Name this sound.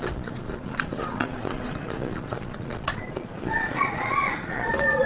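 rooster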